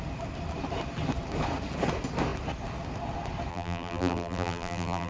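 Odakyu 8000 series electric train running, heard from the driver's cab and sped up: a steady rumble and hum with rapid, dense clicking of wheels over the rails, and a few swells in the noise.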